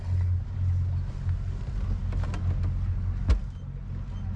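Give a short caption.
Low, steady drone of a small tour boat's motor running, its level wavering a little.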